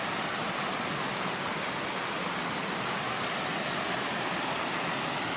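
Steady rushing of flowing stream water, an even noise with no rise or fall.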